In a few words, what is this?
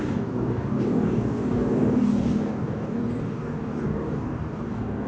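propeller airplane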